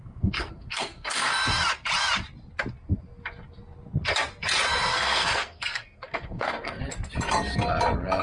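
Cordless power tool running out the shock absorber's lower mounting bolts on a truck's lower control arm, in two bursts of about a second each with a few shorter blips. Scattered metallic clicks and clinks of bolts and tools follow in the last few seconds.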